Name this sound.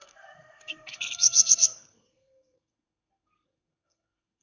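songbird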